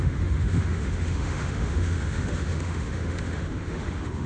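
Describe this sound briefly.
Water lapping and splashing steadily at the harbour edge, with a low, uneven rumble of wind on the microphone.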